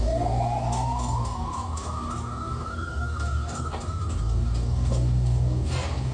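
A steady low engine rumble with scattered metal clinks, like load chains being handled. Over it a whine rises for about three seconds, then holds and fades.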